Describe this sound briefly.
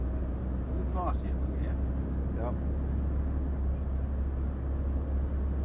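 Lorry engine and road noise heard inside the cab while driving along at a steady pace, a continuous low rumble.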